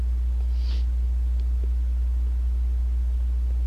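A steady low hum, with a short breathy hiss about a second in and a couple of faint clicks.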